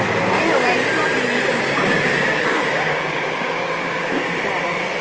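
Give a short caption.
Go-karts running round an indoor track.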